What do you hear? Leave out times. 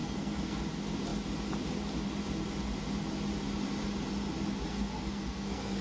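Cabin noise of a Boeing 737-800 rolling along the runway after landing, heard beside the wing: a steady low rumble with an engine hum that slowly falls in pitch.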